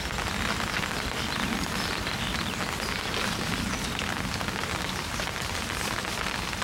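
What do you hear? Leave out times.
Steady rain falling, with many small, quick drop ticks over an even hiss.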